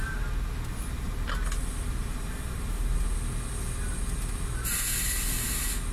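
Steady low rumble of heavy marine machinery running, with a brief hiss lasting about a second near the end.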